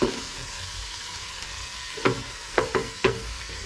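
Julienned cabbage, carrots and bell peppers sizzling steadily in a frying pan as they are stir-fried. A wooden spoon stirs them, with a few sharp clacks against the pan: one near the start and a cluster of four from about two to three and a half seconds in.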